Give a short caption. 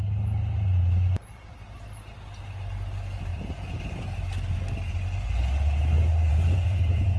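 1979 Chevrolet C10's 350 small-block V8, with headers and Flowmaster mufflers, running with a loud, steady exhaust note.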